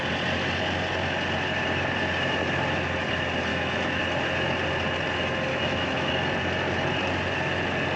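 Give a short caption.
Golf cart motor running at a steady cruise while the cart drives along a dirt trail.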